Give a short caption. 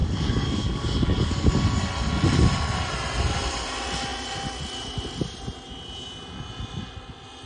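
Radio-controlled scale Bell 222 helicopter, an electric 700-size Align T-Rex with a scale sound module, flying. Its rotor makes a fluttering rumble under a steady whine of several tones.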